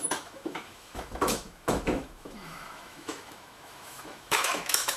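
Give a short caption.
Air rifle being handled between shots: a series of separate clicks and knocks.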